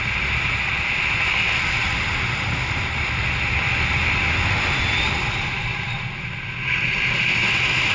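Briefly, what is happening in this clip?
Wind rushing over a GoPro's microphone during parachute flight under an open canopy, a steady rumbling hiss that swells and eases.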